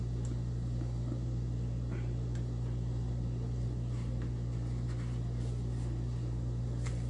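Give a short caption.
Steady low hum.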